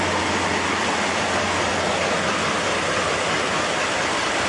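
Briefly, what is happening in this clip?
DE10 diesel locomotive idling.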